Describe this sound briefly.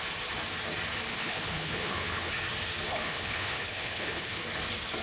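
Onions and freshly added chopped tomatoes sizzling steadily in oil in a kadhai while a flat spatula stirs them, with scattered scrapes and clicks of the spatula against the pan.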